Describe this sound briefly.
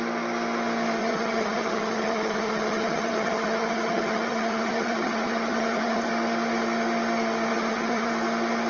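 Countertop blender with a glass jar running on its liquefy setting, blending protein powder and skim milk into a shake: a steady motor whine that holds one pitch throughout.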